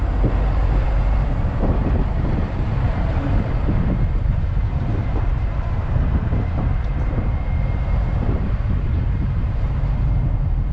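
Tractor engine running as it pulls a slurry tanker out of a shed and away across a yard: a steady, heavy low rumble that holds at an even level.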